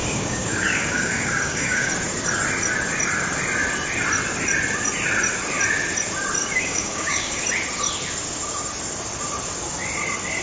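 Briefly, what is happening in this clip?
Night jungle ambience: a steady high chorus of insects with cricket chirps in short runs, and scattered bird calls.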